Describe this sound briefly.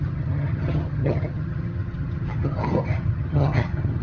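Chow chow making runs of short huffing and grumbling sounds with panting, over a steady low hum.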